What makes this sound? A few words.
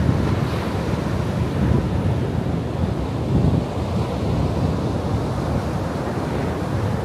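ocean waves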